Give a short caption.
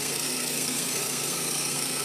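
Woodland Mills HM122 portable bandsaw mill's 7 hp gas engine running steadily while the band blade saws through a sycamore slab.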